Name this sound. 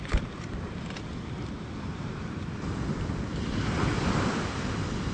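wind and surf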